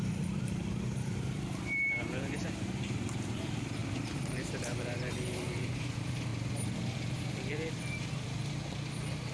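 Slow road traffic passing close by: motorcycle and car engines running steadily, with people's voices in the background. A brief high-pitched tone sounds about two seconds in.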